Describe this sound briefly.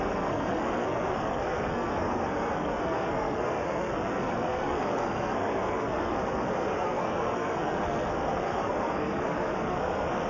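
GE LM1500 industrial gas turbine, an aeroderivative of the J79 jet engine, running steadily on its test stand. It makes a loud, even rushing noise with no distinct whine and no change in pitch or level, heard somewhat muffled through a microphone wrapped in foam under a jacket.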